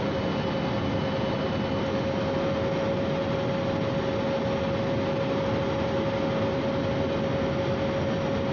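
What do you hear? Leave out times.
Steady rush of airflow and turbofan noise inside the cockpit of an Embraer Phenom 100 light jet on approach, with two Pratt & Whitney PW617F engines.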